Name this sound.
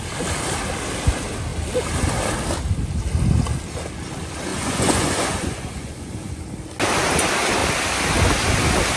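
sea waves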